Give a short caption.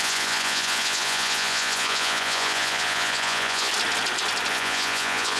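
John Deere 790 compact tractor's three-cylinder diesel engine running steadily.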